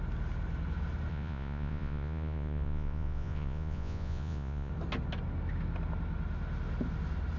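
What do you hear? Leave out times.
Fishing boat's engine running with a steady low drone.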